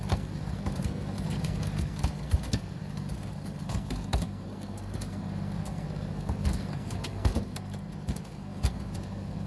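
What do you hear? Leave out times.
A boat's engine running steadily under way, with irregular sharp knocks and clicks over it.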